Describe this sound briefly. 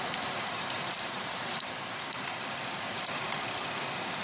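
Steady outdoor background hiss with about a dozen short, sharp, high-pitched ticks scattered at irregular intervals, a few of them in quick pairs.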